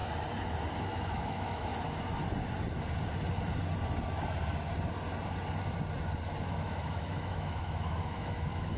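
Tracked rice combine harvester running steadily while it cuts and threshes standing rice, its diesel engine droning evenly.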